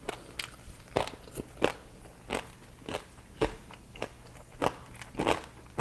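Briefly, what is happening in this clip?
Crispy baked pork belly skin crunching between the teeth, close to the microphone.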